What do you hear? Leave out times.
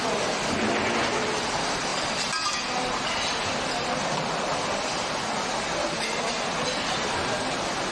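Indistinct voices of people talking over a steady din, with occasional clinks.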